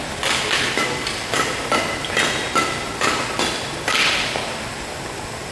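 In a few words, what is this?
applause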